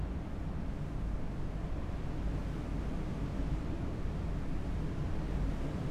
church, migojnice, slovenija - arched atrium
night sonic scape, full moon, strong wind all around, from within the atrium
Griže, Slovenia, 15 February 2014